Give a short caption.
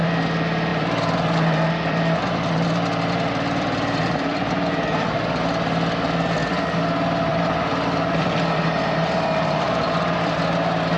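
Kioti CK2610 compact tractor's three-cylinder diesel engine running steadily, its note shifting slightly now and then as it works.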